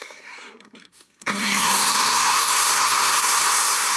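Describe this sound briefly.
A band saw running.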